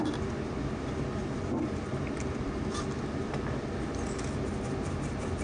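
Steady low background hum, with two soft knocks, about a third of a second and one and a half seconds in, and a few faint light clicks later, as of tools being handled on a bench.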